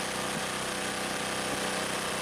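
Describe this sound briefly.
Antique Briggs & Stratton small engine: a few knocks.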